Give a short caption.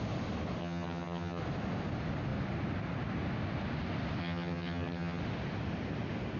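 Ocean surf breaking on a sandy beach in a rough sea, a continuous wash that swells and eases.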